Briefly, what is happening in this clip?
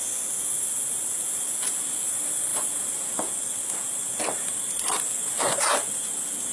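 Steady high-pitched drone of insects in the grass.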